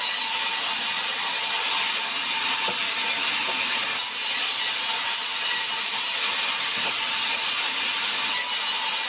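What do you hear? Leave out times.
Large vertical sawmill band saw running steadily and cutting lengthwise through a log as it is pushed past the blade, a continuous dense cutting noise with a faint steady whine.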